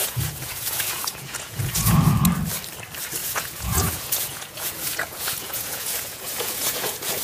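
Piglets grunting low, three short grunts with the loudest about two seconds in, while they root and shuffle in straw, which crackles and rustles throughout.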